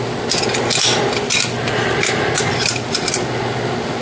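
Sharp metallic clicks and clinks, about a dozen at irregular intervals, the loudest about a second in: the parts of a Quartermaster McFly II balisong knocking together as its blade is pressed out of the handles and a blunt training blade is fitted in its place.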